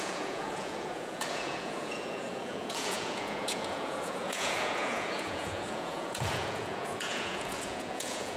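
Badminton shuttlecocks struck by racquets: sharp clicks at uneven intervals, about one a second, from a rally and the neighbouring courts, with a louder hit and a low thud about two-thirds of the way through. Under it runs the steady murmur of voices in a large sports hall.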